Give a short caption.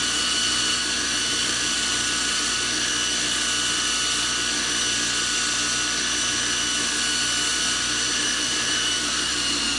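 JET bench grinder running a Multitool belt-sander attachment with a 120-grit zirconia belt, grinding the cut end of a small steel socket-head bolt to a point.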